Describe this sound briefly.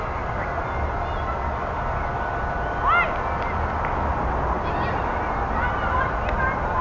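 Open-air ambience at a park cricket ground: a low, steady rumble with no talk.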